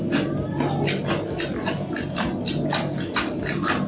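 Close-miked wet chewing and lip-smacking of a mouthful of food: a quick run of short sticky clicks, several a second, over a steady low hum.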